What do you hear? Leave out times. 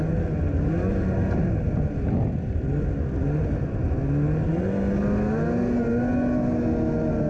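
Snowmobile engine running at speed, its pitch rising and falling again and again as the throttle is worked, over a steady rushing noise.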